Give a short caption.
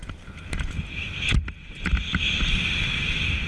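Mountain bike ridden fast over a bumpy dirt trail: tyres on the dirt and the bike rattling.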